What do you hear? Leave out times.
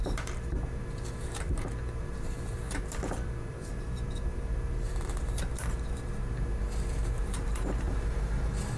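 Carving knife slicing into a basswood block by hand: irregular short cuts and snaps as chips split off.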